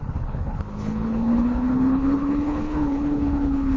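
BMW G 310 R's single-cylinder engine on its stock exhaust, pulling under acceleration: from about a second in the engine note climbs steadily for about two seconds, then holds, over road and wind noise.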